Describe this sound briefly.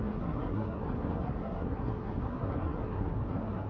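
Chevrolet Suburban driving at highway speed: a steady rumble of tyres and engine heard inside the cabin.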